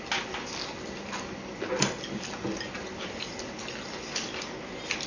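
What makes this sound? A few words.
cutlery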